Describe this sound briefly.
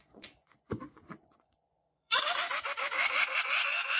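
Rubber balloon full of slime being handled and squeezed, rubbing and clicking.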